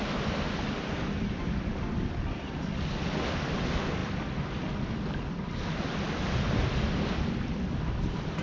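Small waves washing up a sandy shore, the hiss swelling every second or two, over a steady low rumble of wind on the microphone.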